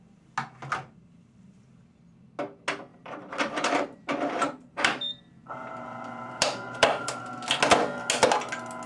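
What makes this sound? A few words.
hard drive destroyer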